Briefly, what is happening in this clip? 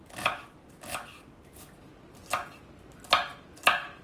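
Kitchen knife chopping an onion into small pieces on a wooden cutting board: sharp knocks of the blade on the board, a single cut, a pause.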